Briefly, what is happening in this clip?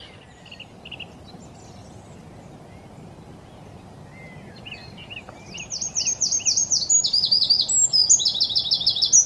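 Riverside birdsong: small birds chirping and twittering.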